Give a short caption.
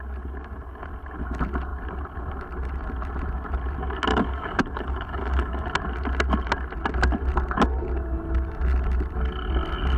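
Mountain bike ridden over a rough dirt trail, heard through a bike-mounted action camera: a steady low rumble of wind and tyres on gravel.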